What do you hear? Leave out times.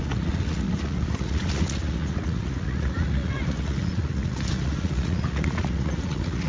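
Two Komodo dragons tearing at a goat carcass in dry brush: scattered sharp crackles and snaps over a steady low rumble.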